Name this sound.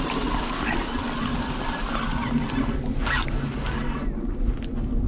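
fishing reel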